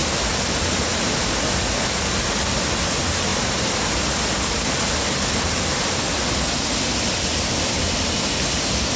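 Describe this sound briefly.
Dhuandhar Falls, a broad waterfall on the Narmada, rushing with a loud, steady noise of falling water.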